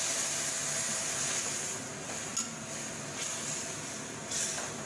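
Tomato slices and water cooking in a hot wok: a steady sizzling hiss, with one sharp clink of the metal ladle against the wok about halfway through.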